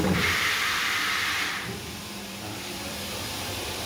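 The rinse nozzle of an automatic 20-litre bottle filling machine sprays water up inside an inverted bottle for about a second and a half, then cuts off. A steady low pump hum runs underneath.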